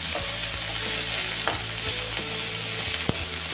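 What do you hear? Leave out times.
Chopped onion, tomato and green chilli sizzling in hot oil in a metal kadai, stirred with a wooden spatula that clicks and scrapes against the pan now and then.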